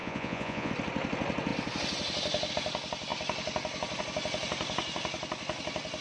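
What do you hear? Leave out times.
Home-built circular saw bench ripping waru (sea hibiscus) wood into battens. The drive runs steadily, and the cutting noise grows louder and brighter several times as the blade works through the wood, easing in short gaps between cuts.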